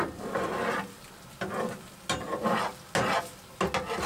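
Beaten eggs sizzling in a frying pan on a high gas flame, stirred and pushed about with a spatula and fork, with several sharp scrapes of the utensils against the pan.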